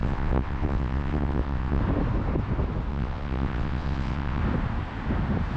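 Outdoor street ambience dominated by wind rumbling on the microphone: a loud, steady low rumble that keeps fluctuating, with traffic-like street noise under it.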